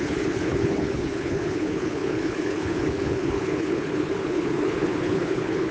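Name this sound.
car wash dryer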